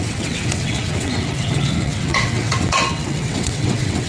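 Cooking pan and utensils being handled: a few sharp metallic clinks with a short ring, two close together in the middle and one near the end, over a low steady rumble.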